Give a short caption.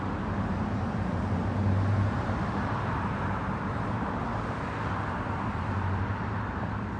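Road traffic at a busy intersection: cars passing in a continuous wash that swells as vehicles go by, over a low steady hum.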